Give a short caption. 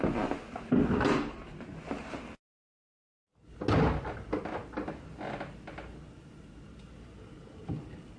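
Irregular hard-plastic clicks, knocks and clunks from a Kenmore 81414 canister vacuum being handled with its motor off: parts and latches snapping as the wand is taken off and the motorized floor head is released.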